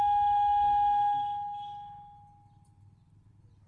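Public-address microphone feedback: a loud, steady high-pitched howl that holds for about a second, then fades away over the next second or so.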